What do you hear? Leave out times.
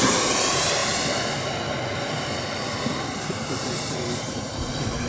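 Electric ducted fan of an RC De Havilland Vampire model jet, an FMS 64 mm 11-blade fan on a 4S motor, whining as the model makes two low passes.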